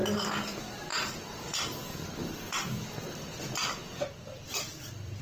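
A metal utensil clinking against a small steel cooking pot: about six sharp clinks, roughly one a second.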